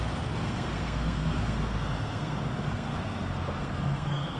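Steady background rumble and hiss, the low rumble swelling briefly about a second in.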